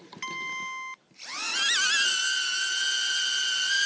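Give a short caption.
HoverAir X1 palm-sized quadcopter drone: a short beep.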